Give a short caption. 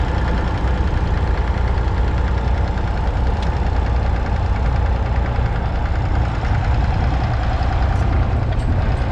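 Massey Ferguson tractor engine running steadily under load while pulling a mounted plough through stubble.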